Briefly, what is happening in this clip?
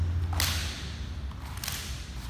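A kung fu fan (a war fan) snapped open and shut and swung through the air: a few sharp snaps and swishes.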